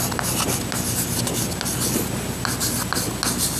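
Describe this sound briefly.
Chalk writing on a chalkboard: a string of short, irregularly spaced taps and light scratches as the chalk strikes and drags across the board to form letters.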